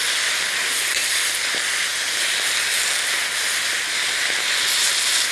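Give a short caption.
Chopped Swiss chard sizzling steadily as it fries in a pan and is stirred with a wooden spatula, its water cooking off as steam.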